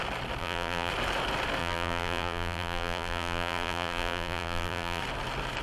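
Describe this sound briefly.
Car driving at about 30 mph on a wet road, heard from inside the cabin: a steady hiss of tyres on the wet road over the engine's low hum.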